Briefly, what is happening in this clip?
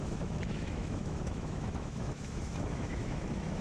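Racing kart's engine running hard on track, the note rising and falling as the throttle comes on and off through the corners, with wind buffeting the on-board microphone.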